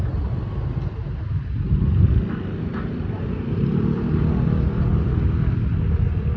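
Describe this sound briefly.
Street traffic.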